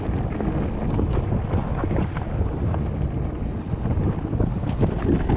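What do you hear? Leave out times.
Wind buffeting the microphone of a camera on a fast-moving electric mountain bike, with rattles and knocks from the bike running over loose rock and gravel.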